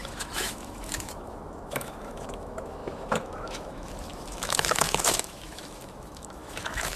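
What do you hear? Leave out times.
Whole tandoor-roasted lamb being pulled apart by hand on a wooden board: crisp skin crackling and meat and bones tearing and snapping.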